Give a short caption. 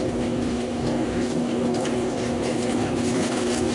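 Light handling and wiping of a greasy brass clock cable drum with a paper towel: faint rubbing and small clicks over a steady low hum.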